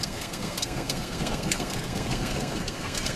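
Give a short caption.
Steady rain falling, with many separate drops ticking close to the microphone.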